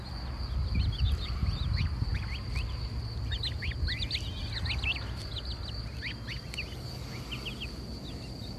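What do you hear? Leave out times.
Young poultry peeping: many short, high peeps in quick runs, over a steady high-pitched whine and low rustling.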